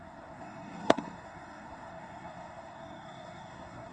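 A single sharp crack of a cricket bat striking the ball, about a second in, over steady background noise.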